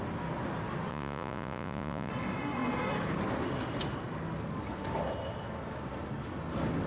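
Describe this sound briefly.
City street traffic: cars and buses passing with a steady mix of engine and tyre noise, and a few short sharper sounds along the way.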